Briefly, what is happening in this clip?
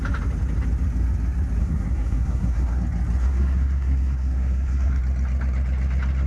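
Woodill Wildfire roadster's engine running with a steady low note as the car is driven slowly.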